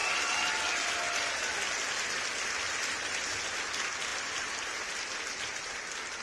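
Audience applauding steadily, with a few high voices calling out in the first second. The applause fades and cuts off near the end.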